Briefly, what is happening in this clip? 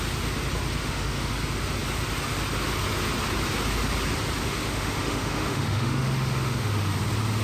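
WashTec SoftCare² Pro rollover car wash gantry running through its ShineTecs polish application stage: a steady spraying hiss with machine hum.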